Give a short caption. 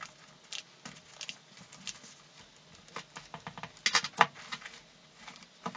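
Scattered light rustles and crackles of pattern paper being handled and cut with scissors, with soft snips.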